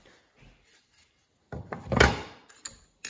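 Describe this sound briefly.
Thin wooden strips being handled on a table-saw top.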